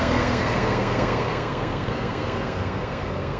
On the railroad crossing, The train runs through, Traffic sound
Zoom H2n MS+XY